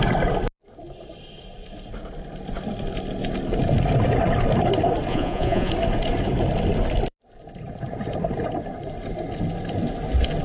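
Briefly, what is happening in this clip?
Scuba regulator breathing heard underwater through the camera.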